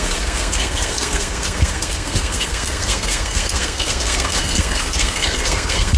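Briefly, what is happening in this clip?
Black sweet rice vinegar pouring from a glass bottle into a hot stainless steel pot of ginger, trickling and dripping with many small crackles as it bubbles in the pan.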